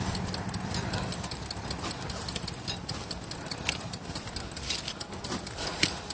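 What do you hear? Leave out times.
Bicycle ride with light, irregular clicking and rattling, faint throughout.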